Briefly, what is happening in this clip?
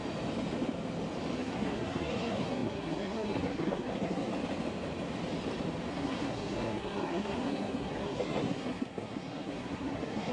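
Empty covered hopper cars of a freight train rolling past close by: a steady, loud rumble of steel wheels on rail, with faint clicks repeating in an even rhythm as the wheels cross the rail joints.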